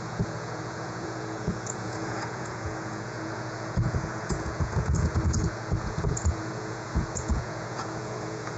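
Computer keyboard keys being pressed: a few single clicks, then a quick run of keystrokes about halfway through, over a faint steady low hum.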